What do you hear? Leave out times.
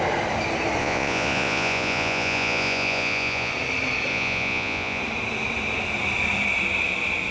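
JR East E235 series electric train slowing into a station: its Mitsubishi full-SiC VVVF inverter drive whines in thin tones that slowly fall in pitch as it brakes, over rumbling wheel noise and a steady high squeal.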